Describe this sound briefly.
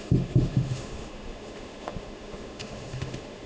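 Light wooden knocks and clacks as the rails of a doll high chair are pushed into the holes in its legs.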